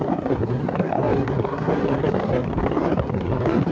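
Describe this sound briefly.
Steady rush of wind buffeting the microphone on a vehicle moving along a rough dirt road, with the vehicle's running noise mixed in beneath it.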